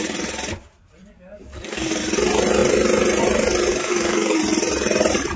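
Industrial lockstitch sewing machine stitching a leather steering wheel cover. It runs in a short burst of about a second, stops briefly, then runs steadily for about three and a half seconds with a fast needle rhythm before stopping near the end.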